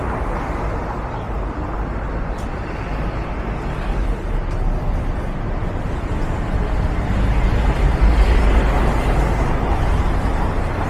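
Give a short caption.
City street traffic: a steady low rumble of engines.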